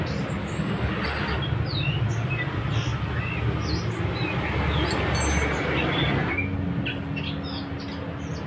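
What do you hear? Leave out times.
Small birds chirping in many short, quick calls over a steady low background rumble.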